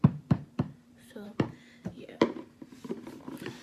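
Handling noise: three quick, sharp knocks in the first second, then two more spaced out, as things are picked up and set down close to the microphone, with quiet mumbled speech between.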